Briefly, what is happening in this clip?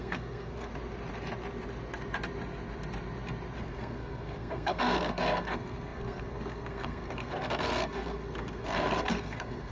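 Scanner cables being unplugged from the logic board of an HP Officejet 7612 printer: scattered small clicks of plastic connectors and handling.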